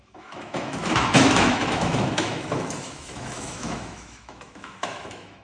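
A canister vacuum cleaner pulled off a windowsill and dragged by its hose across a tiled floor by a puma: a scraping, rattling plastic clatter, loudest a little over a second in, that trails off, with a sharp knock near the end.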